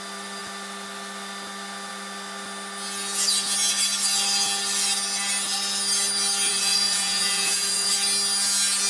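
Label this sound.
table saw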